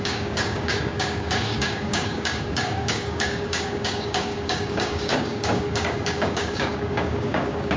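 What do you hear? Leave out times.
Power hammer pounding a glowing steel axle blank.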